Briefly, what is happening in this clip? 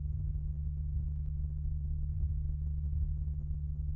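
Chainsaw idling.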